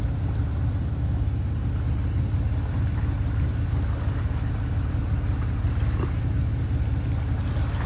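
Steady low rumble of a vehicle driving along a sandy track, its engine and tyres running at an even pace.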